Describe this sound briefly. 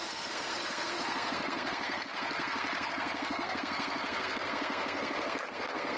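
Portable bandsaw mill cutting a cedar log: its gas engine runs steadily under the hiss of the band blade in the wood.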